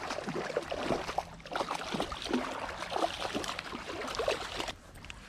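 Hooked small brook trout thrashing and splashing at the surface of shallow water as it is brought in. The irregular splashing stops abruptly near the end.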